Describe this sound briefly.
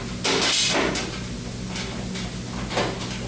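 Screwdriver working screws out of a washer's sheet-metal control shield: scattered metallic clicks and scrapes.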